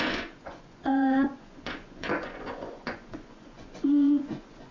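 Two short held hums from a voice, about a second in and again near the end, with a few light clicks of plastic linking cubes being handled on a wooden table. A brief breathy hiss at the start.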